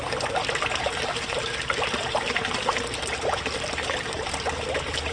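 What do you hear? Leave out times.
Small backyard pond fountain: water from a submerged pump's jet and a thin stream from a frog-shaped spitter splashing and trickling back into the pond. A steady, unbroken run of small splashes with a faint steady hum underneath.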